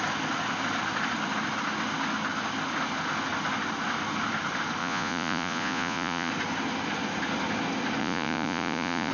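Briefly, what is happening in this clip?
New Holland CR7.90 combine harvester's diesel engine and threshing machinery running steadily while it cuts barley: a constant low hum with a broad whirr above it, holding even throughout.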